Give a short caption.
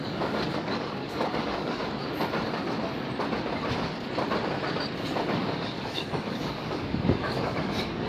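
Diesel locomotive approaching with a steady low engine drone.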